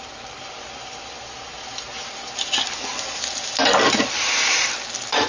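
Egg white frying in a cast iron skillet, quiet under its glass lid at first. A little before halfway the lid comes off with a sharp clank, and the pan sizzles openly, with more metal-and-glass clattering near the end.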